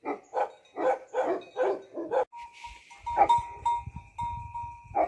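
Tibetan Mastiff barking: a quick run of about seven barks, then two single barks spaced apart, with a steady high tone behind the later ones.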